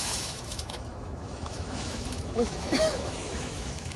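Low steady outdoor background rumble with a couple of faint, brief voice sounds a little before the three-second mark.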